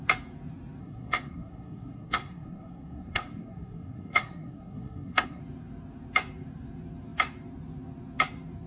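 Mechanical pendulum metronome ticking steadily, about one tick a second, nine ticks in all, over a low steady hum.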